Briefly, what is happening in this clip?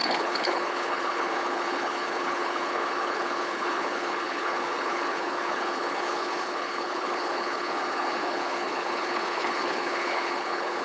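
An engine idling with a steady hum and an even tone, unchanged throughout.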